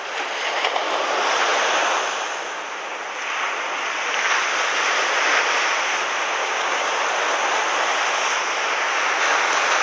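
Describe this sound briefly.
Ocean surf breaking on a sandy beach and washing up the shore, the rush swelling and falling away wave by wave.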